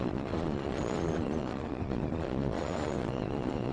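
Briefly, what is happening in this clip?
Steady rush of wind buffeting the microphone of a motorcycle-mounted camera while riding on the road, mixed with the running engine and tyre noise, and a faint whine that comes and goes.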